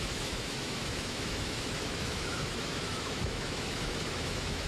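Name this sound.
wind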